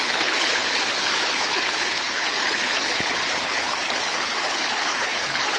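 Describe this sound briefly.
Floodwater rushing and spilling over a ledge in a shallow cascade: a steady, even rushing.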